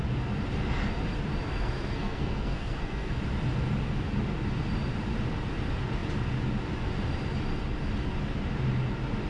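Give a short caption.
Diesel railcar running along the line: a steady low drone of engine and wheels on the rails, with a faint high whine coming and going.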